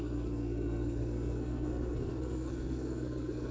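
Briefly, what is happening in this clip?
Off-road vehicle's engine running under load while fording deep river water, exhaust vented through a tall raised pipe.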